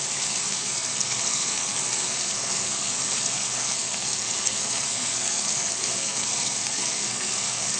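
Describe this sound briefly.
Top-loading washing machine filling: a stream of water gushing steadily from the fill spout into the tub, splashing onto wet clothes and rising water.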